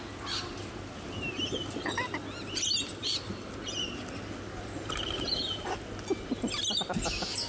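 A flock of sulphur-crested cockatoos calling at close range: short chirps and squawks throughout, with loud harsh screeches about two and a half seconds in and again about six and a half seconds in, and some wing flapping.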